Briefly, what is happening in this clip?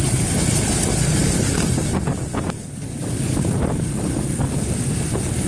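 Dirt bike engine heard from on board while riding, revving and rising in pitch through the gears, with wind buffeting the microphone.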